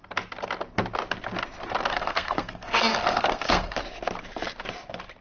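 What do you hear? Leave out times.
Hands handling a cardboard collector's box with a clear plastic window.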